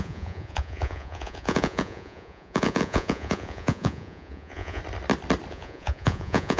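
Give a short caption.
Fireworks display: aerial shells bursting overhead, loud sharp bangs coming in irregular clusters, several in quick succession at times, with short gaps between volleys.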